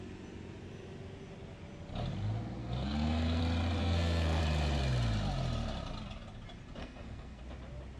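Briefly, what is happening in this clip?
Heavily loaded diesel cargo truck labouring up a steep grade.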